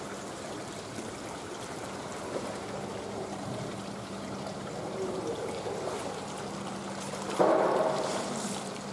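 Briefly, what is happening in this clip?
Water running and bubbling in aerated live-fish holding tanks.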